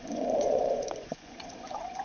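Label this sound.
underwater gurgling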